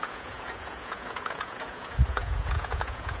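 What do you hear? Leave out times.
Steady rain falling: a continuous hiss scattered with many separate drops ticking.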